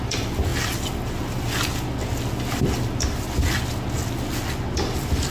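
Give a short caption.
Gloved hands kneading minced meat for sausage in a stainless steel bowl.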